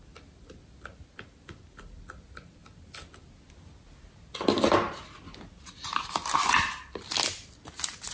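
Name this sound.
plastic packet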